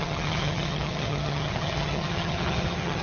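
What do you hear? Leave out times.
Diesel tractor engines labouring under heavy load while hauling loaded soil trolleys through sand, their pitch rising and falling with the strain.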